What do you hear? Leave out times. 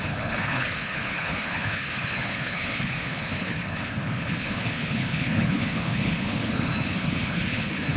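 Twin Pratt & Whitney JT15D turbofans of a Cessna Citation II running at taxi power: a steady high whine over a broad rush of engine noise.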